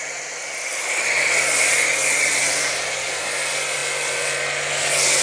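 Aimex D7 1800-watt electric pressure washer running steadily, its motor and pump humming while the foam cannon hisses out a spray of shampoo foam. The sound grows louder about a second in.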